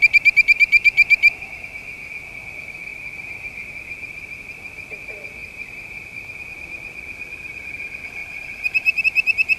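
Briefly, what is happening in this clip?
Bird-voiced treefrogs (Hyla avivoca) calling.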